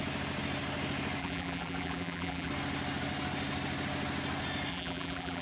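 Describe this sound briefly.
Vertical band sawmill running steadily, its band blade sawing lengthwise through a log over the constant hum of the mill's drive.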